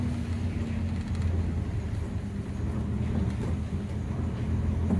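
Nissan Diesel KC-UA460NSN bus heard from inside the cabin, its diesel engine running while under way. A steady low drone with a faint engine tone that shifts a little in pitch.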